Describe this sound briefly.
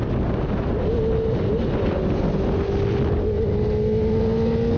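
Motorcycle engine running while riding, its note drifting up and down with throttle and speed, under steady wind rush on the microphone.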